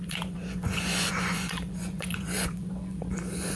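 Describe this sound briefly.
A person chewing and crunching spoonfuls of peach mango Cheerios in milk, with irregular crunches and mouth clicks throughout. A steady low hum runs underneath.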